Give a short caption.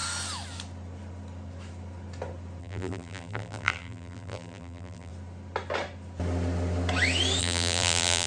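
Power-tool work in a woodshop: a cordless drill with a countersink bit runs into wood.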